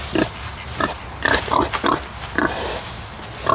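Pigs grunting: about ten short, separate grunts spread across a few seconds.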